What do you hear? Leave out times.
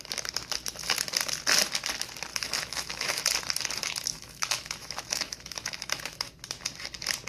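A plastic snack bag of Russisch Brot biscuits crinkles and rustles as it is handled and tugged open.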